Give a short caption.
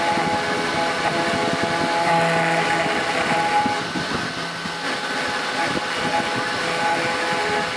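3040T CNC router engraving aluminium with a 90° engraving bit, its spindle running at about 10,000 rpm.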